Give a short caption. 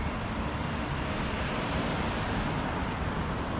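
City street traffic: a steady rumble of cars and buses going by, with a faint high whine over it for much of the time.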